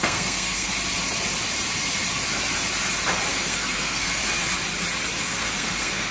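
Sawmill band saw running, a steady hiss with a thin high whine over it, broken by two short sharp knocks, one just after the start and one about three seconds in.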